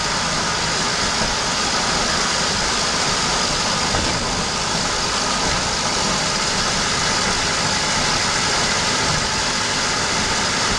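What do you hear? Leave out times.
VAZ-2109 engine running, recorded close up from under the bonnet while the car drives: a dense, steady engine and road noise.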